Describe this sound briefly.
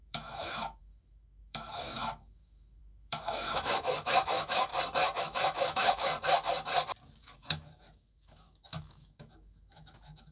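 Rusty steel blades of old giant scissors scraping against each other in repeated strokes.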